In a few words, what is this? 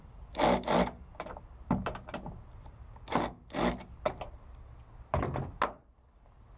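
cordless drill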